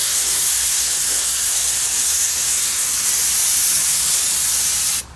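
Compressed-air gravity-feed paint spray gun spraying paint in one continuous steady hiss, cutting off suddenly about five seconds in as the trigger is released.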